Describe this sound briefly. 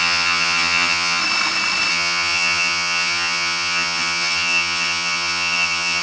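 Electric food processor motor running with a steady whine as its blade whips frozen strawberries, banana and chilled cream into a mousse.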